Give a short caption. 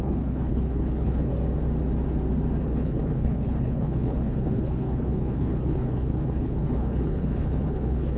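Single-engine light aircraft's piston engine and propeller droning steadily, heard inside the cockpit.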